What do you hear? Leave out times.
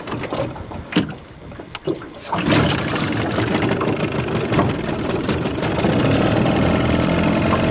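Small tiller outboard motor on an aluminium skiff: a few knocks and clatter.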